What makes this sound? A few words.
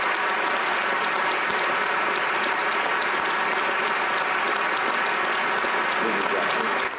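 applause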